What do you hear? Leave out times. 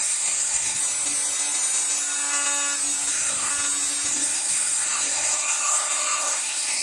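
Small electric power tool running with a steady high whine, its pitch dipping slightly now and then under load.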